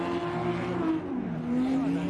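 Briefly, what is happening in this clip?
Drift cars' engines revving hard, their pitch rising and falling, with tyres squealing.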